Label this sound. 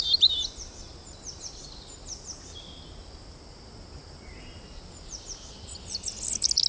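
songbird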